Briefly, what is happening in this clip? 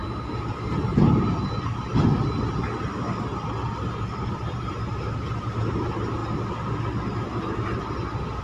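Steady drone of diesel-driven container-handling machinery (cranes and a forklift) working a cargo ship's loading.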